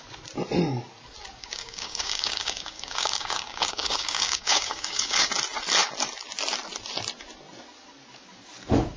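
A foil trading-card pack wrapper being torn open and crinkled by hand, a dense crackle of quick sharp rustles for about five seconds. A single low thump comes near the end.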